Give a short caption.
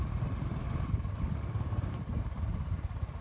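Motorcycle engine running steadily as the bike rides along a rough track.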